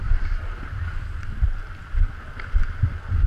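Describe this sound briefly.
Wind buffeting the microphone, with a steady hiss underneath and a few brief clicks.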